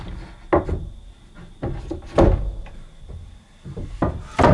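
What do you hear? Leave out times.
Heavy wooden thuds and knocks of logs being set down into a log wall, a series of separate impacts.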